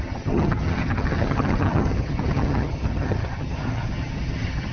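Wind buffeting an action camera's microphone as a Pyga Hyrax enduro mountain bike rolls fast down a dirt trail. Tyres rumble over the ground, with frequent short knocks and rattles from the bike over bumps.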